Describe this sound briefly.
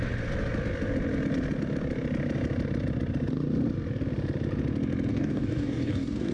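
Off-road motorcycle engine running under a rider.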